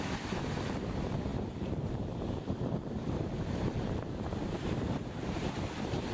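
Small sea waves breaking and washing up the sand close by, surging and receding every couple of seconds, with wind rumbling on the microphone.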